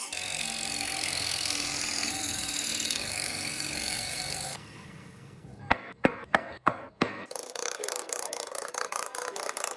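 Wood lathe running while a turning tool scrapes a spinning wooden wheel, giving a steady motor hum with the rasp of the cut. About four and a half seconds in this drops away, followed by a few sharp knocks and then a fast run of clicks. Near the end, rapid clicking from a hand chisel cutting tread notches into the wood.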